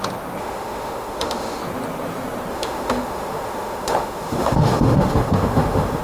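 Connecting leads being plugged into a lab panel board's terminal sockets: a few faint clicks, then a burst of knocking and clattering about four and a half seconds in, the loudest part, as the leads are handled against the panel and meters.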